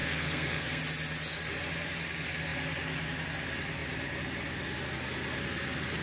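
Ford F-550 tow truck's engine running at a raised idle with the PTO-driven hydraulic pump engaged, a steady low hum while the wheel-lift controls are worked. A brief hiss comes about half a second in, and the hum's tone shifts slightly about three seconds in.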